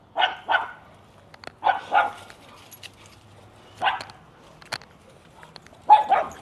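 Dogs barking: about seven short barks in four groups, most of them doubled, with the loudest pair near the end.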